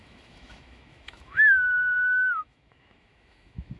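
A person whistling one long, steady note lasting about a second, starting with a quick upward slide and dipping slightly as it ends.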